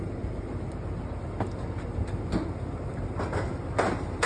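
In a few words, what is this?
drill pipe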